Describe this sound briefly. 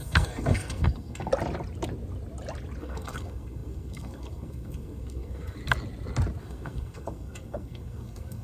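Water lapping and splashing quietly against a fishing boat's hull.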